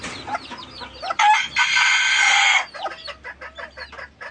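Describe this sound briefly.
Chicks peeping in short, rapid, falling chirps.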